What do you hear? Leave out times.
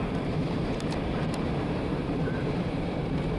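Empty coal hopper cars of a CSX freight train rolling past on the rails: steady rolling noise of steel wheels on track.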